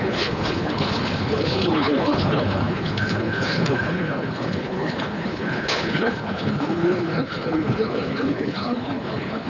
Broadwalk Dresden, Niemcy - (451) BI Christmas fair
Binaural recording of a walk through Christmas's fair stand.
Sony PCM-D100, Soundman OKM
Sachsen, Deutschland, 3 December, 15:31